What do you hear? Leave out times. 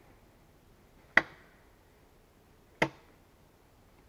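An axe chopping into the side of a log as it is hewn into a beam.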